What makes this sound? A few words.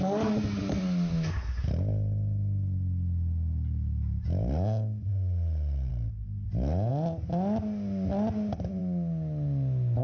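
car exhaust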